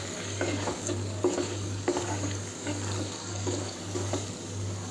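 Spatula stirring paneer, onion and capsicum in masala in a non-stick kadai: light scraping taps on the pan about twice a second over a soft sizzle as the spices, paneer and a little added water are mixed.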